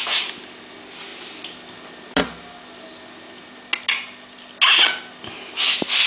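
Sharp knocks and clicks of hard objects being handled, the loudest a single knock about two seconds in and a quick pair of clicks around four seconds, with short bursts of rustling at the start and again in the last couple of seconds.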